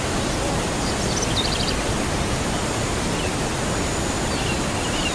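Steady outdoor background hiss with faint bird calls: a quick run of high ticking notes about one and a half seconds in, and a few soft chirps later on.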